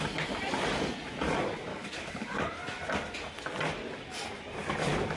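Plastic tarpaulin sheet being pulled and folded by hand, rustling with several sharp crackles and snaps as it is handled.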